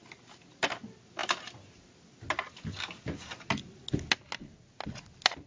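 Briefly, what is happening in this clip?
Irregular plastic clicks and taps: a small plastic toy figure being handled and knocked against a plastic playset.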